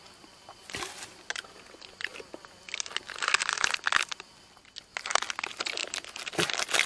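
Crinkling and rustling of a wrapping being handled and opened by hand, in bouts: briefly about half a second in, then longer from about two and a half seconds in and again from about four and a half seconds in.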